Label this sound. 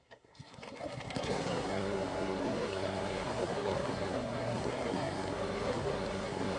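lawn mower engine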